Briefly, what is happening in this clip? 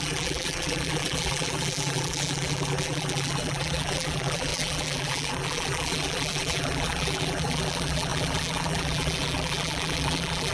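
Dump truck's diesel engine running steadily with the power take-off engaged, driving the hydraulic pump that lifts the loaded dump box.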